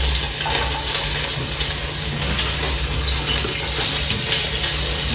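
Food tipped from a bowl into a hot pot on a gas cooker, sizzling and frying. The sizzle starts suddenly just after the beginning and then goes on steadily.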